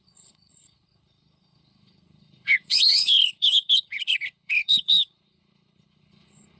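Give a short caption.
Female Oriental magpie-robin calling.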